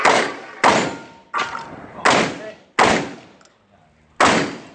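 Shotgun fired in a fast string of about six shots, roughly one every 0.7 s, with a longer pause before the last. The hit steel targets ring briefly after the early shots.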